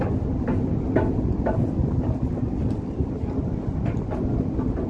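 Wind buffeting the microphone over a steady, low ship's engine hum.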